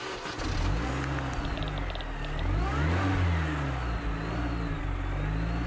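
Car engine revving, its pitch rising and falling several times.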